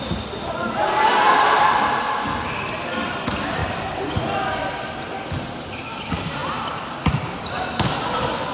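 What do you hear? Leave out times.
Indoor volleyball play in a large echoing hall.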